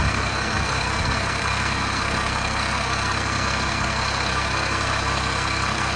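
Diesel engine of a front-loader garbage truck, a Cummins 8.3-litre, idling steadily, with a steady faint high whine over it. A few dull low thumps come in the first second and a half.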